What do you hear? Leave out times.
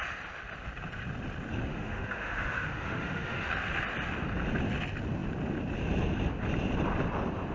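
Wind rushing over an action camera's microphone during a downhill ski run, mixed with the hiss and scrape of skis on packed snow, rising and falling from turn to turn.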